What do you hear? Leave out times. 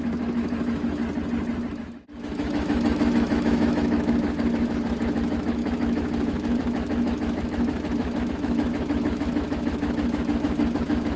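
R.A. Lister single-cylinder stationary diesel engine driving a generator, running steadily at constant speed with an even, rapid exhaust beat.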